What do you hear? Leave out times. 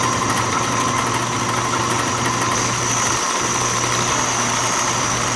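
Small belt-driven bench metal lathe running steadily, its motor and drive giving a steady hum with a high whine.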